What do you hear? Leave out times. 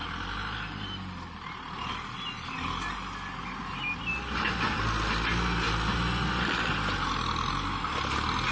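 Kubota M6040SU tractor's four-cylinder diesel engine running under load while it pushes through brush.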